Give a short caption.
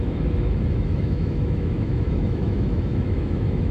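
Cabin noise of an airliner descending to land: jet engines and rushing air make a steady low rumble, with faint steady whining tones over it.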